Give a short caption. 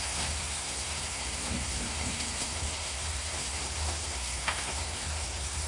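Chopped onions, curry leaves and dried red chilies frying in hot oil in a pan: a steady sizzle, with a few faint knocks of a wooden spatula as they are stirred while browning.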